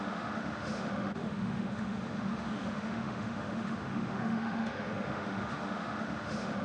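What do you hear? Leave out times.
Steady background ambience of a football match broadcast: a continuous low murmur and hum with no crowd roar and no commentary, and a few faint short high sounds.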